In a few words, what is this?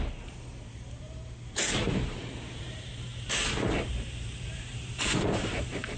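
aerosol can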